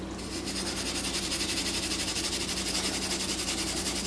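Steel wool scrubbing a freshly etched copper-clad circuit board, a fast, even scratching that starts about half a second in, as the board is cleaned to expose the copper traces.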